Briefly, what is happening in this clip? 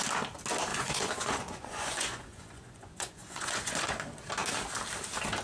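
A sheet of white paper wrapping crinkling and rustling in irregular bursts as it is handled and unfolded by hand.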